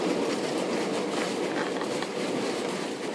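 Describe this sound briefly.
Inside the cabin of an Airbus A320-200 on its landing roll: a steady roar and rumble from the runway and engines, with rattling in the cabin.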